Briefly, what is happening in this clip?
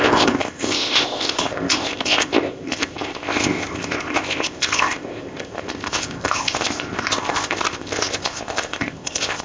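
Close-miked eating: a person chewing and crunching mouthfuls of a cheeseburger and French fries, with many irregular sharp crunches and wet chewing sounds.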